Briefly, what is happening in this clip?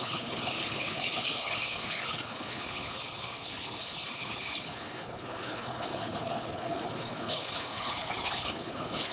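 Homemade cart-mounted circular table saw ripping a lamtoro (leucaena) log into boards.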